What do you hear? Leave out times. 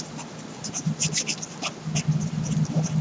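Pen writing on paper: quiet, scratchy strokes of handwriting in quick, uneven succession.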